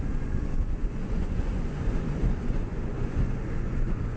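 Steady wind rush and low rumble on the microphone of a motorcycle riding at road speed.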